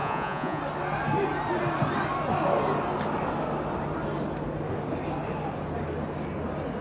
Nordstadt, Bonn, Deutschland - Bonn - Public viewing in two adjacent pubs
Bonn - Public viewing in two adjacent pubs. Ghana vs. Germany.
[Hi-MD-recorder Sony MZ-NH900, Beyerdynamic MCE 82]